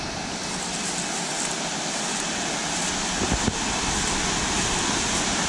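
Water rushing steadily down a rocky stream cascade at the head of a waterfall, slowly growing a little louder. A couple of brief knocks about three and a half seconds in.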